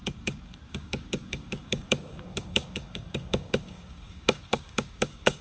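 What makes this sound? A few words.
knocking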